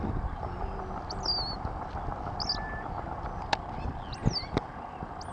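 High-pitched animal chirps, five or six short calls falling in pitch and spaced about a second apart, with a few sharp clicks between them.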